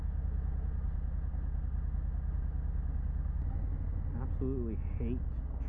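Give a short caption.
Harley-Davidson Low Rider S's Milwaukee-Eight V-twin running steadily under way at low road speed.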